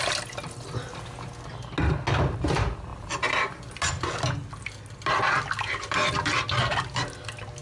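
Water poured from a glass bowl splashes into a steel pot of dal. A metal ladle then stirs it, knocking sharply against the pot several times, loudest about two seconds in. Near the end comes a rougher stretch of sloshing and scraping.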